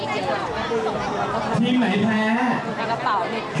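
Speech in Thai over the chatter of many people talking at once in a studio hall.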